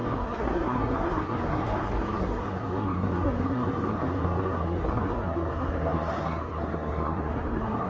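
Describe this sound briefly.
Steady engine and tyre-on-road noise inside the cabin of a moving Mk3 Volkswagen Golf GTI 16v, with its 2.0-litre 16-valve four-cylinder.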